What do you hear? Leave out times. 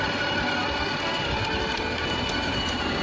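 Whine of a small electric motor changing speed.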